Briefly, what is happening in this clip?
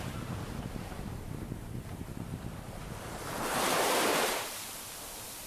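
Small sea waves washing onto the shore.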